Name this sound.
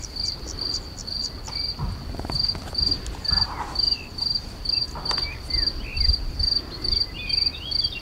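cricket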